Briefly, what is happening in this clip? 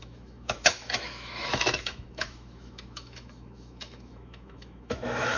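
Electric kitchen mixer beating cake batter of flour and milk.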